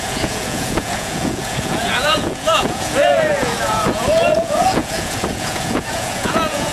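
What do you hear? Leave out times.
Several men's voices calling out to one another over a steady low boat-engine rumble, with wind on the microphone.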